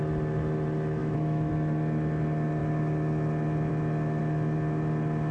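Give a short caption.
Outboard motor running steadily at high speed, pushing a boat along.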